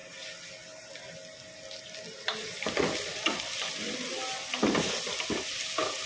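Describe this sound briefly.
Chopped onions frying in oil in an aluminium pot, a steady sizzle, with a wooden spatula stirring and scraping the pan in bursts.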